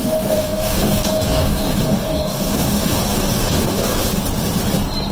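Australian Shepherd puppies scampering and playing on a hard floor, with scattered light taps and clicks of paws and claws. A faint steady hum stops about two and a half seconds in.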